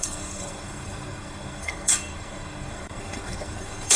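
Steel ladle clinking against a stainless steel pot while stirring ginger-sugar syrup as it cooks down: a few sharp metallic clinks, the loudest near the end.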